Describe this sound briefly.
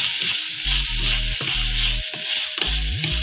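Sliced onions and tomato slices sizzling in a nonstick frying pan while being sautéed, with a wooden spatula stirring and scraping against the pan in frequent short knocks.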